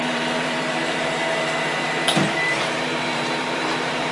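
Creality CR-10 3D printer's stepper motors humming steadily as the machine travels back to its home position, with a short sharp click just past two seconds in.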